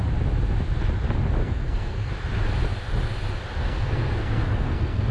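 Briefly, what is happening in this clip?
Heavy wind buffeting the microphone of a bike-mounted camera on a racing bicycle at speed, a steady loud low rumble with hiss over it.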